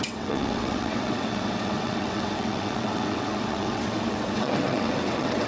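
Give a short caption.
A steady machine hum from the metal lathe.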